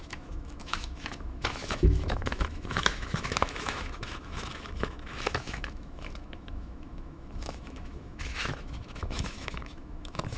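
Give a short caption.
Sheet of paper planner stickers crinkling and stickers being peeled from their backing.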